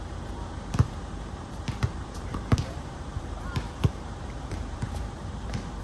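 Basketball bouncing on an outdoor hard court: about eight sharp, irregularly spaced bounces as a player dribbles, sometimes two in quick succession.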